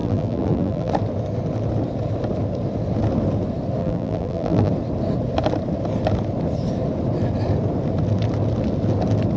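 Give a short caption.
Steady rumble of wind on the microphone and a cyclocross bike's tyres rolling on wet tarmac, with scattered short clicks and knocks from the bike over bumps in the road.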